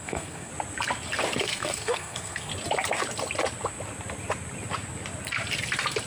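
Hands scooping and splashing water in a small rock pool fed by a spring: faint, irregular splashes and drips, busiest in the middle and again near the end.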